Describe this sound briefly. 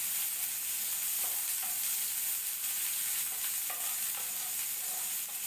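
Chopped onion and green chillies sizzling in hot oil in a non-stick frying pan, stirred with a wooden spatula that scrapes and taps the pan now and then. The sizzle slowly gets quieter as the onion softens.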